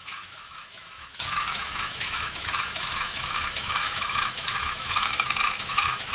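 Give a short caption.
Lego Technic Great Ball Contraption module running on one motor: plastic gears and mechanisms clicking while small balls rattle and clatter through them.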